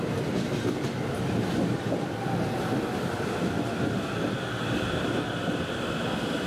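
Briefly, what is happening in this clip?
Sobu Line local electric commuter train pulling in along the platform, its wheels clacking over the rail joints as it slows.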